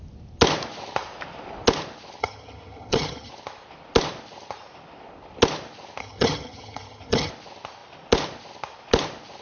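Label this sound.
rifle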